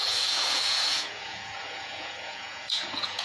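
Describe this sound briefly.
Eating sounds up close.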